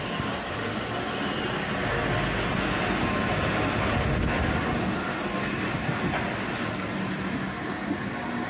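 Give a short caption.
Small electric utility vehicle rolling along a concrete tunnel floor: a steady rumble with a few knocks, echoing in the tunnel.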